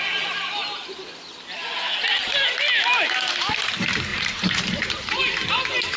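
Footballers shouting on the pitch, several voices calling over each other, as a goal is scored. The shouts grow busier from about two seconds in, with a louder, fuller burst of voices past the middle and a few sharp knocks.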